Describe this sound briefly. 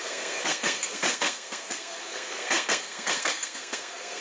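New York City subway train pulling out of the station.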